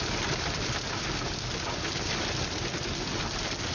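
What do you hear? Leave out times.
Heavy rain hitting a car's windshield and roof, a steady dense hiss heard from inside the moving car.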